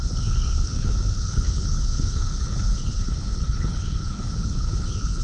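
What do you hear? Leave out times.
Chorus of Brood X periodical cicadas: a steady, unbroken drone with a lower hum and a higher hissing buzz layered together, over a low, uneven rumble.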